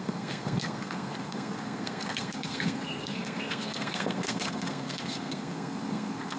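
Dog and cat play-wrestling on a wooden deck: scattered taps, clicks and scuffs of claws and paws on the deck boards. A short, high chirping call is heard a little over two and a half seconds in.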